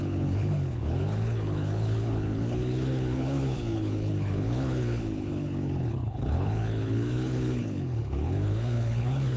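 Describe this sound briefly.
Dirt bike engine heard from on board, revving up and easing off over and over as the throttle is opened and closed.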